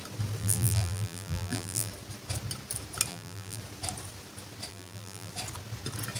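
Clear slime loaded with glitter and lipstick being kneaded and pressed by hand against a glass dish, giving irregular small sticky clicks and pops.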